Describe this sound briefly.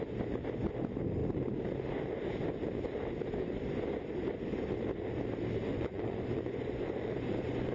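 BMW K1600GT's inline-six engine running under way.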